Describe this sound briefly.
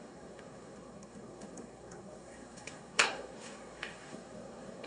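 Small flathead screwdriver clicking against a kitchen faucet's valve as it slowly pries the valve up out of its housing.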